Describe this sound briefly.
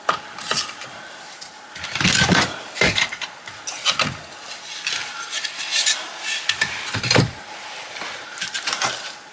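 Split firewood sticks knocking and clattering against each other and against the firebox as they are loaded into a masonry stove. There are irregular wooden knocks with a few louder clatters.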